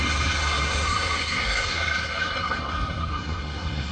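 Horror soundtrack stinger: a sudden cluster of high, sustained, dissonant tones that fades out after about three and a half seconds, over a steady low rumbling drone.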